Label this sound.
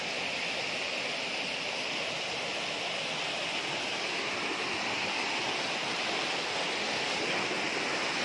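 waterfall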